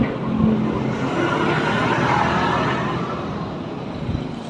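A road vehicle passing on the street, its noise swelling to a peak about two seconds in and then fading away.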